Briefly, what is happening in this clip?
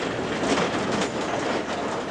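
Ride noise inside a moving Mercedes-Benz Citaro G C2 NGT articulated natural-gas city bus: a steady rumble of engine and road, broken by a few short rattles and knocks from the body.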